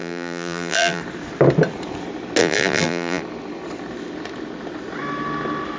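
A few sharp clinks and taps as a spatula scrapes the last of the mixture from a jug and a plastic lid is set on a compressor ice cream maker. About four and a half seconds in, the machine starts up with a steady hum.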